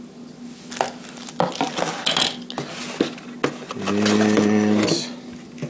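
Light clicks and knocks of a black plastic router stand and cardboard packaging being handled and set down. About four seconds in comes a steady low hum lasting about a second.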